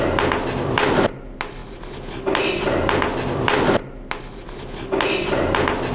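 Chalk writing on a blackboard: three separate stretches of scratching with sharp taps as numbers are written, with short pauses between them.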